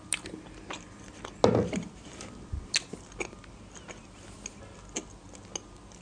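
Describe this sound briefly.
Close-up mouth sounds of someone chewing a Kinder Delice, a soft chocolate-coated sponge cake: small wet clicks and smacks scattered throughout.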